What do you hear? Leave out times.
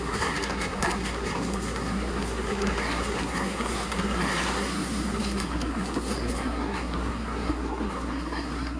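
Small crawler bulldozer's diesel engine running steadily under load, with the clank of its steel tracks and stones scraping under the blade as it pushes broken rock.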